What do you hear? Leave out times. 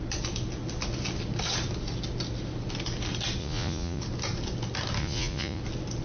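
Scattered light clicks and taps from carbon-fibre drone frame plates and a battery strap being handled and fitted together on a silicone work mat, over a steady low hum.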